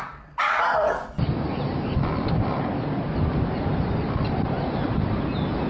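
A dog barks twice, loudly, about a second apart. It then cuts abruptly to a steady background hiss with faint scattered clicks.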